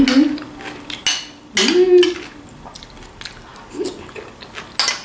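Metal spoon clinking and scraping against a bowl, with spooning and eating sounds in short sharp clicks. Twice a short hum without words breaks in, early and about one and a half seconds in.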